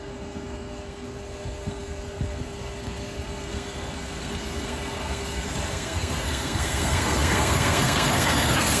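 Beyer-Garratt steam locomotive 6029 approaching and passing with a train of vintage carriages: a low rumble of wheels on rail that grows steadily louder, loudest near the end as the locomotive draws level.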